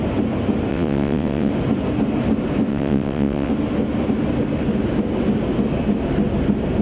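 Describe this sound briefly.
Adult pants (pull-up diaper) production machine running at speed: a steady, dense mechanical clatter with a fast, even rhythm, with faint steady high whines above it.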